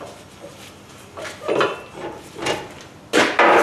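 Steel chain and clamp of a screw-type body puller clanking and rattling as the pulling tension is released after straightening a frame rail. A few short clatters, with the loudest burst of rattling near the end.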